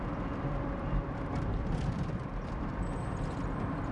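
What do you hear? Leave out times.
Steady engine and tyre noise of a car driving, heard from inside the cabin, with a few faint clicks.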